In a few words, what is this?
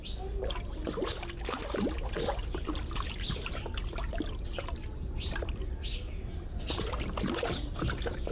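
fish splashing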